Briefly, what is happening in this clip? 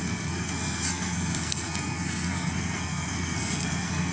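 Combine harvester running steadily as it cuts wheat: a constant low engine drone, with scattered crackles over it.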